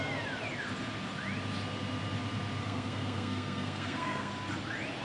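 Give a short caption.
CIMTECH 1325 CNC router's axis drive motors whining as the gantry and spindle head travel. The pitch glides up and down as each move speeds up and slows down, over a steady machine hum.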